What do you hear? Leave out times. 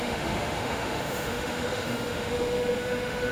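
Electric multiple-unit train running away along the track, with a steady rumble and a steady electric whine.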